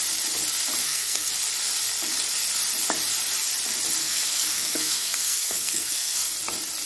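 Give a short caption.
Spatula stirring and scraping shallots, dried red chillies and spices frying in oil in a kadai: a steady sizzle with irregular scrapes and clicks of the spatula against the pan.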